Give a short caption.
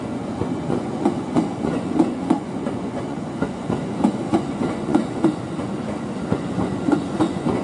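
Nine-car E257 series electric train being hauled past by an EF81 electric locomotive, its wheels clacking over the rail joints in repeated clusters over a steady rolling rumble.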